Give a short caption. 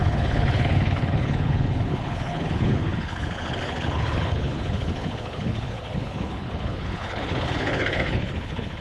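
Street traffic: motor vehicles running close by.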